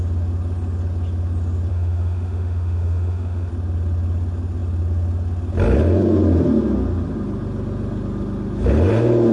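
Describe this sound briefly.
2007 Ford Taurus V6 engine heard at the exhaust, idling steadily.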